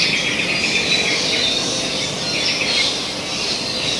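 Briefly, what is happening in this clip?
Forest ambience: many birds chirping and calling at once, over steady low background noise.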